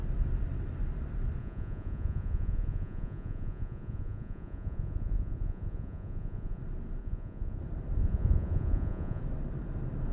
Trégastel, France - Heavy wind from inside a house
Vent violent entendu depuis derrière la fenêtre.
Heavy wind from inside a house, recorded at the windows.
/Oktava mk012 ORTF & SD mixpre & Zoom h4n